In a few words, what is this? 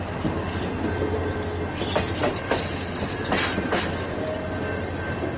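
train wheels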